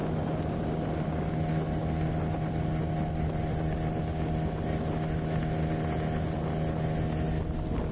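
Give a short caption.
Parsun T15 BMS two-stroke outboard motor running steadily under way, pushing an inflatable boat, with wind buffeting the microphone.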